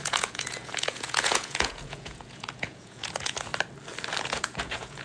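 Black plastic bubble mailer being handled and pulled open, crinkling and crackling in irregular bursts, with a short lull about three seconds in.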